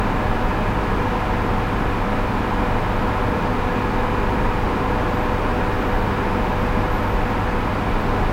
Favoriten, Wien, Austria - Campus 2
From 10 to 0
22 January 2017, ~11:00